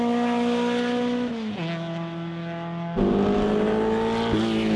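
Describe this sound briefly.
Classic racing cars at full throttle, one after another, engines revving high.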